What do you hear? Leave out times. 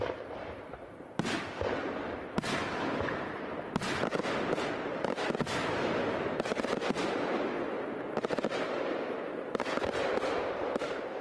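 Aerial fireworks shells bursting in rapid succession, sharp bangs one after another over a dense crackle.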